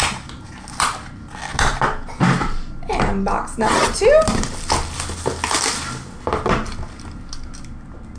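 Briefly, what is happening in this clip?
Hands handling trading-card boxes and a hard plastic card case on a glass counter: a string of sharp clicks and knocks, with crinkling of packaging in between.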